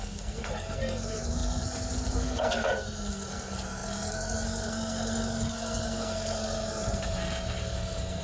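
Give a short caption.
An engine running steadily, its pitch rising and falling a little, with a few loud knocks.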